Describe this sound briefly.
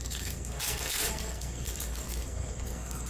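Hands handling trading cards and a foil card-pack wrapper.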